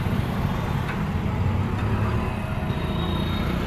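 Steady low rumble of a vehicle engine idling nearby, with a faint clink about a second in.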